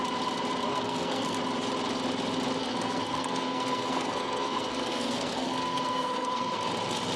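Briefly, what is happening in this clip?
Horizontal ring die feed pellet mill running steadily while producing pellets: a constant mechanical hum with a whine of several steady tones.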